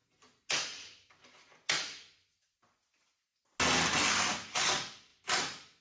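Sharp knocks and thuds from a split-jamb door and its frame as they are fitted into the doorway: two single knocks about a second apart, then after a pause a heavier one and three more in quick succession.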